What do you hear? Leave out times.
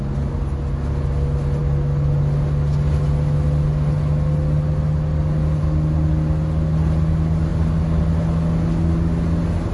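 Diesel engine and road noise of a 1980 MCI MC9 coach cruising on a highway, heard from inside the cab: a steady low hum whose pitch creeps slowly upward.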